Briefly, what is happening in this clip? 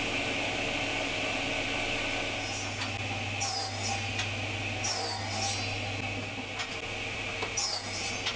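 Small electric table saw running with a steady hum, its blade cutting through short wooden blocks one after another.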